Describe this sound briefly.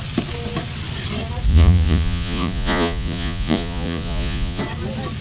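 Food sizzling in a hot pan while being stirred.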